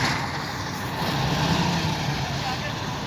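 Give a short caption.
Diesel engine of a heavily loaded dump truck revving up and down repeatedly as it strains to pull free from soft ground where it is stuck.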